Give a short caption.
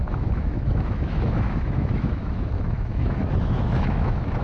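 Wind buffeting the microphone of a camera mounted outside a moving car, over the car's tyre and road noise.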